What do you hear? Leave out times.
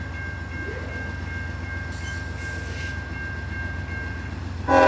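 Norfolk Southern freight train's diesel locomotives rumbling with a steady low throb.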